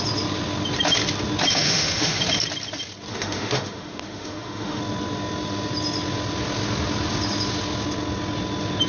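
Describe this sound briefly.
JACK industrial lockstitch sewing machine: the motor hums steadily.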